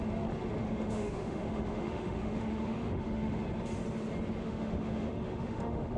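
Inside the cab of a moving diesel goods truck: steady engine drone and road rumble at highway speed, with two brief hisses about a second and a half and four seconds in.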